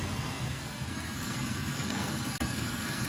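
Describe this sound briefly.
Meatballs sizzling and crackling as they shallow-fry in hot oil in a pan, with many small pops and spits.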